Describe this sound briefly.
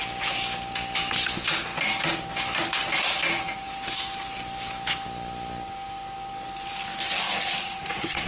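Irregular clattering and knocking as a sewer inspection camera is pushed along a building's drain line, with short rushes of hiss now and then and a steady high tone underneath.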